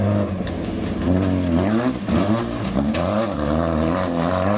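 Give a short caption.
Class 9 off-road race buggy's air-cooled Volkswagen engine revving hard under racing throttle, its pitch climbing and dropping again and again with throttle and gear changes.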